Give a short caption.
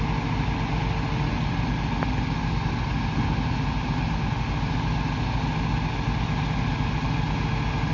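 MAN TGS 26.320 garbage truck's six-cylinder diesel engine idling.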